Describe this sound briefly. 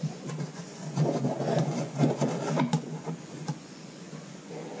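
Sports cards being handled and sorted by hand.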